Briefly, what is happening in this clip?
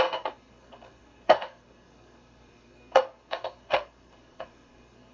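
Grunow 1191 tube radio's speaker giving short bursts of loud static as the tuning dial is turned, about ten in two clusters, over a faint steady hum. Each burst marks a station being crossed without the programme coming through. This is taken as a sign that the oscillator and mixer are probably working while the fault could lie in an IF stage or the detector.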